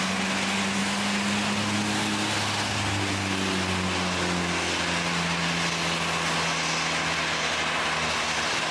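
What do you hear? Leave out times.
Heavy rain hissing steadily.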